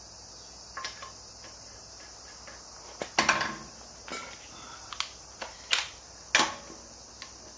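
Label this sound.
lug nuts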